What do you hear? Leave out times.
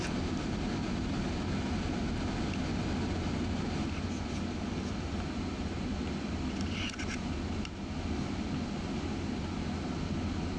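GO Transit bi-level passenger coach running at speed, heard from inside: a steady rumble of wheels on rail.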